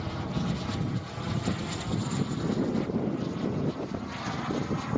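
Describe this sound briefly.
Model jet turbine (JetMunt 100) in a YT Pantera RC jet flying overhead: a steady jet rush with a high whine.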